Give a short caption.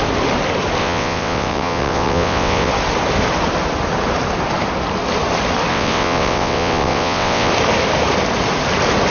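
Steady wash of wind buffeting the microphone over waves lapping on open water.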